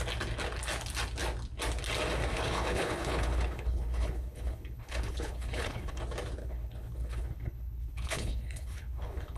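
Plastic zip-top bag crinkling and rustling in irregular bursts as whole pecans are dropped into it by hand, busiest in the first half.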